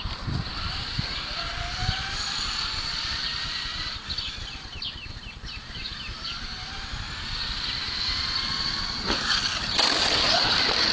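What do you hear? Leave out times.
Traxxas Slash 2WD radio-controlled truck's electric motor whining and revving up and down over a steady high whine.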